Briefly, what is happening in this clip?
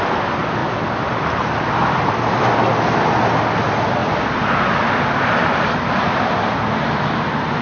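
Truck-stop traffic: tractor-trailer diesel engines and passing cars make a steady road noise.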